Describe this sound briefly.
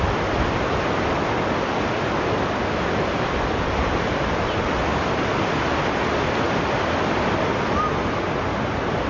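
Fast-flowing floodwater rushing steadily, with low gusts of wind buffeting the microphone now and then.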